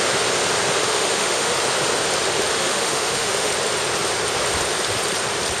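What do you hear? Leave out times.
Steady rush of running water.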